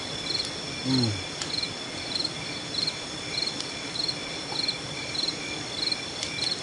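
Crickets chirping in an even rhythm, about one and a half chirps a second, over a continuous high insect drone. A short low falling sound comes about half a second in.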